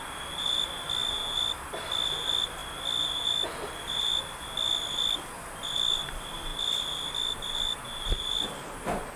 Staré Mesto, Slovenská republika - true crickets
Cvrčky u Susedov na dvore
Bratislava, Slovakia